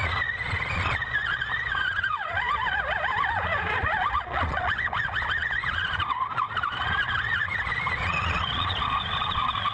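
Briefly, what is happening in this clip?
Axial AX10 rock crawler's electric drivetrain, heard from a camera mounted on its chassis: the motor and gears whine continuously, the pitch rising and falling as the throttle changes while it crawls over rock.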